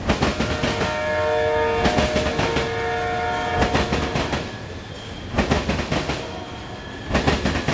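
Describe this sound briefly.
Freight train of tank cars rolling past close by.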